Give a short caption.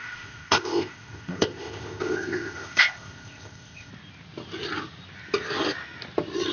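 A metal ladle scraping and knocking irregularly against a metal karahi while chopped mustard-green stalks and potatoes are stirred and fried. Under it is a low sizzle, because the vegetables are cooking in their own juices with no water added.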